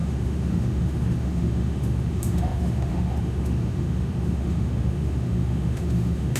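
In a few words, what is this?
beer can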